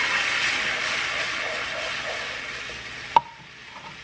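Water hitting hot oil and fried chili powder in a pan, a loud sizzling hiss that slowly dies down as the sauce cools. About three and a half seconds in, a single sharp clink, and the sizzle drops to a faint hiss.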